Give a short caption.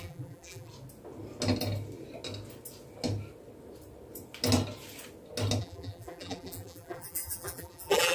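Kitchen utensils and pots clinking and knocking on and off.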